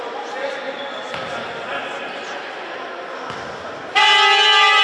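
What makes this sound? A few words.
scoreboard horn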